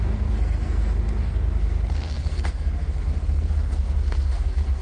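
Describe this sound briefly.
Cummins ISC 8.3-litre inline-six diesel of a 2008 Pierce Saber fire truck idling steadily, a low, even rumble.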